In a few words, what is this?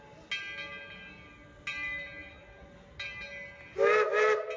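locomotive bell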